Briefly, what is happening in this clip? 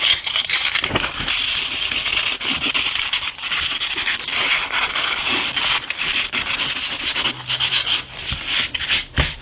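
220-grit sandpaper rubbed quickly back and forth over the back of a sheet of printed paper laid on chipboard, thinning the paper.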